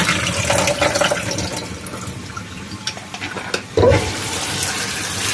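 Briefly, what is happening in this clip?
Tap water running into a metal bowl in a stainless steel sink.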